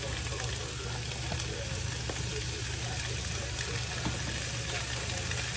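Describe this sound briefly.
Seasoned fajita steak sizzling in a frying pan on high heat: a steady hiss with faint scattered crackles over a low steady hum.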